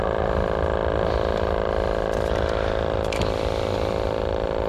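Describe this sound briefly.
Steady motor hum with several even tones, over light clicks and rattles of fishing tackle being handled.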